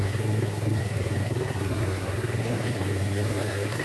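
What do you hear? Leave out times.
Steady rush of a fast-flowing river current.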